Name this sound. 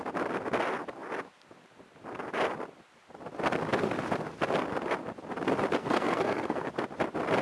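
wind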